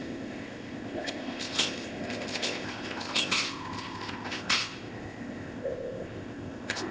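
Coins clinking as they are fed into a retro toast-sandwich vending machine's coin slot, a string of sharp metallic clinks with a brief tone about three and a half seconds in, over a steady electrical hum.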